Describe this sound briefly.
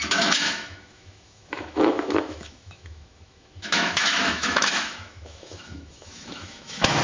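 Metal basket and stainless lid of a Masterbuilt Butterball XXL electric turkey fryer being handled and set back in place: several separate bursts of metal clattering and knocking.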